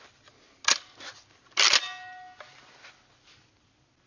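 Beretta 1301 semi-automatic 12-gauge shotgun being worked by hand before firing: a sharp metallic click about a second in, then a louder clack of the action closing with a brief metallic ring.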